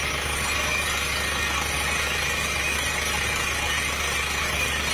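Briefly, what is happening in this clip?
PDTHR 200 truck-mounted water-well drilling rig drilling a borehole with compressed air: engine, air compressor and down-the-hole hammer together make one steady, loud machine noise.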